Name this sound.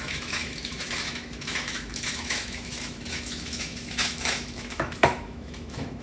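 crayon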